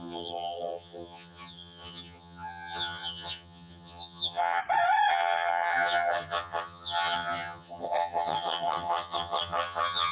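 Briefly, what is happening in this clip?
Flock of Old English Game bantam chickens clucking and calling.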